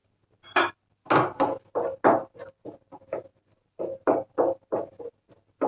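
Wooden spatula scraping and tapping against a nonstick frying pan while a thick white sauce with spinach and sweet corn is stirred: a run of short strokes, about two a second, starting about half a second in.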